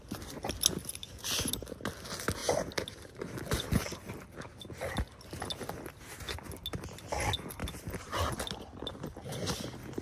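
Exotic bully puppy biting and chewing a basketball, with boots crunching in snow: a run of irregular small crunches and knocks.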